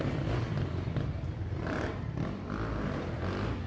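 Dirt bike engines running at low speed, revving unevenly with a few short louder bursts.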